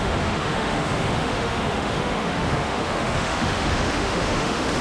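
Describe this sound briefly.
Waterfall rushing and splashing right at the camera, a steady, even noise with no break, muffled because water has got into the GoPro's microphone.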